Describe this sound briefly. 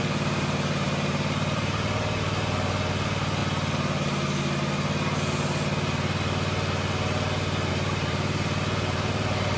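John Deere X580 lawn tractor engine running steadily.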